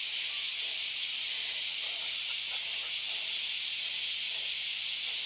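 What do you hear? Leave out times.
Chorus of cicadas buzzing steadily, a high-pitched wash that doesn't let up.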